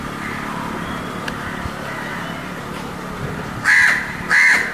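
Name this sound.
crow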